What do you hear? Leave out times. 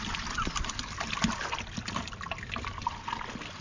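Shallow muddy water trickling and sloshing as a man wades in it and handles a bamboo fish trap, with a few sudden splashes.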